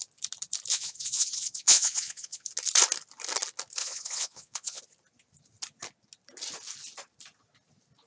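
Plastic wrapper of a baseball card pack crinkling and tearing as it is opened, a dense run of crackles for about five seconds, then a few short crinkles near the end.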